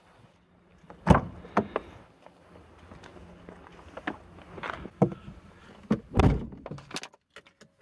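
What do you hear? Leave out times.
A string of separate clicks, knocks and key jingles as the driver gets into a car.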